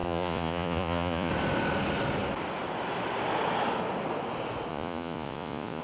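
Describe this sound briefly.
Road traffic, with motorcycle and scooter engines running and passing.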